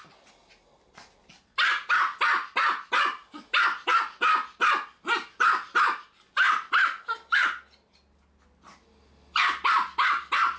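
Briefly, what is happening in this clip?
Small keeshond (German spitz) barking at a hedgehog.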